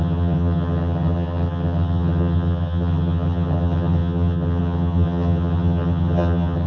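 Passenger train running, heard from inside the carriage: a steady rumble with a low hum.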